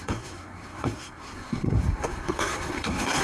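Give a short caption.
Steel lug wrench pounding the tire's bead next to the rim.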